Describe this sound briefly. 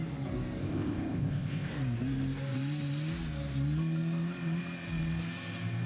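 Off-road vehicle engine running hard, its revs rising and falling again and again as it is driven.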